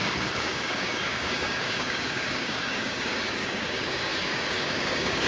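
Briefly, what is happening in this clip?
Cars of a long BNSF freight train rolling past, steel wheels clicking rhythmically over the rail joints with a continuous rumble.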